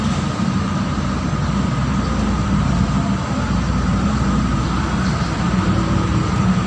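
Steady low mechanical rumble, like an engine or traffic running nearby, with a thin steady whine above it.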